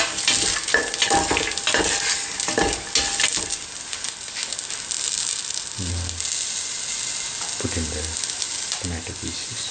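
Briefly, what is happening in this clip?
Onion, garlic and a dried red chilli sizzling in oil in a steel pan, with a spatula stirring and scraping against the metal.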